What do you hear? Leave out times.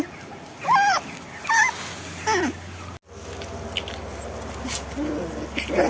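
Puppy whimpering.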